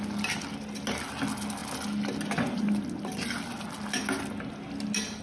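A spatula stirring and scraping in a pan of frying stuffed bitter gourd (bharwa karela), with light sizzling and several sharp metal clinks against the pan at irregular intervals, the loudest a little after five seconds in.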